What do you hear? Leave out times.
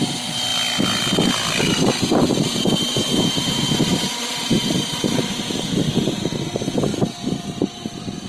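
JetRanger helicopter spooling up.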